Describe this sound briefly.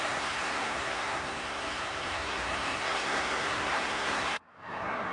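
Heavy rain pouring down in a steady hiss.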